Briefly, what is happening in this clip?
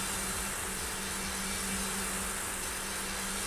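Beatless breakdown in an industrial techno track: a steady, engine-like drone with hiss and a low hum, no kick drum.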